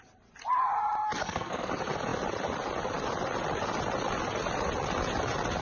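A line of rifles firing together in rapid, continuous volleys, starting about a second in and going on without a break.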